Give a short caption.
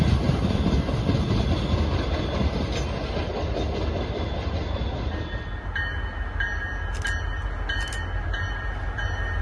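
A commuter train running on the rails at a station platform, with a low rumble.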